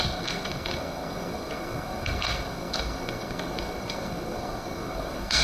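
Computer keyboard keys typed one by one: scattered soft clicks, with one sharp, much louder click near the end.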